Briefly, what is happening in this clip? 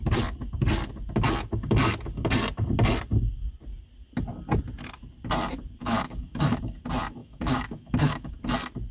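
Hand ratchet wrench driving in two fasteners.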